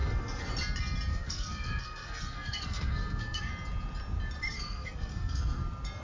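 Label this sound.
wind chime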